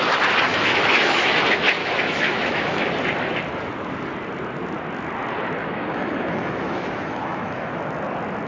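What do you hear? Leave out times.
Jet noise from a pair of BAE Hawk jets flying a low pass.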